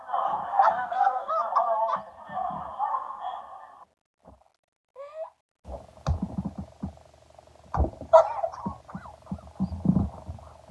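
Shrill, honking laughter heard through the narrow, tinny sound of a played-back stream clip, breaking off about four seconds in. After a short gap come quieter laughter and low bumps picked up by a closer microphone.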